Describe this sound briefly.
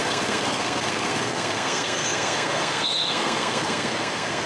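Busy street traffic heard from a motor scooter in slow traffic: a steady rush of engine and road noise.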